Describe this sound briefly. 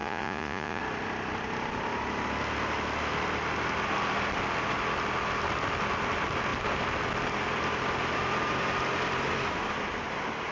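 Go-kart engine running hard.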